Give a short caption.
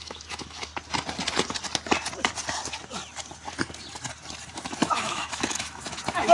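Scuffle of several men fighting at close quarters: quick, irregular slaps and thuds of blows and grabs landing, with bare and shod feet shuffling on wet concrete.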